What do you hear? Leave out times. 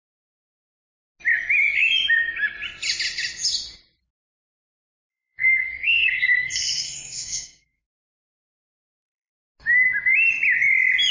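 Eurasian blackbird singing.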